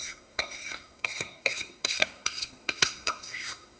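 A metal utensil scraping and knocking against a stainless steel saucepan as thick cheese sauce is scraped out of it. The strokes come about three a second, each with a short metallic ring.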